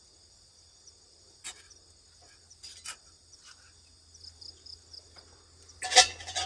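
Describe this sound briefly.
Crickets chirping steadily in a fast pulsing trill.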